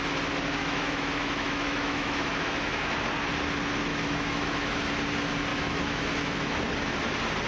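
Tunnel car wash machinery running: a loud, steady rushing noise with a low hum under it.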